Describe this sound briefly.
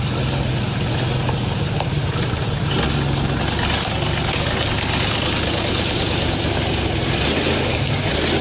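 The engine of a 1979 Ford F100 pickup, just revived after sitting abandoned, running at a steady idle.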